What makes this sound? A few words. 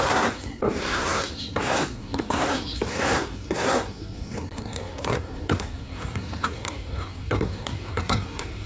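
scraping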